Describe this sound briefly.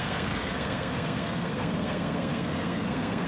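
Steady roar of ocean surf breaking and washing over a pebble beach.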